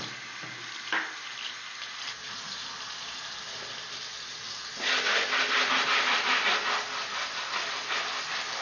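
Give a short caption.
Tap water running into a bathroom sink, with a few knocks of a shoe and objects against the sink.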